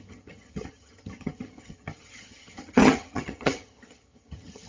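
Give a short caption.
Cardboard shipping package being opened by hand: irregular scraping, rustling and knocking of cardboard and packing tape.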